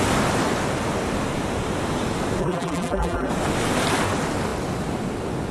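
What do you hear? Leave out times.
Waves washing in.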